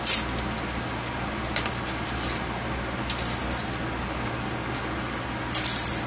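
Hands handling and opening a small package: a few short rustles and clicks near the start, one around one and a half seconds in and a brief rustle around five and a half seconds in, over a steady low hum.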